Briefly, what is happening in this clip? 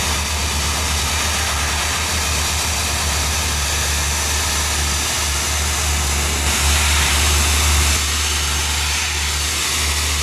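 High-pressure steam cleaner and pressure washer spray hissing hard against metal machinery as it blasts off oil and grease, with a steady low hum from the running machine underneath.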